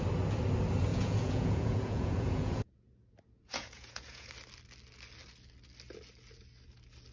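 Steady low rumble of an elevator car in motion, cut off suddenly about two and a half seconds in. It is followed by faint crinkling of the cellophane wrap on a flower bouquet as hands handle it, with one sharper rustle about a second after the cut.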